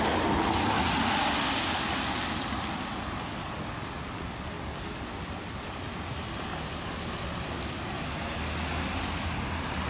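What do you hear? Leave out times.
Cars passing on a wet road, their tyres hissing.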